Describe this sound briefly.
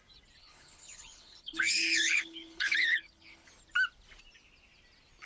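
A baby giggling and cooing in short bursts, with birds chirping.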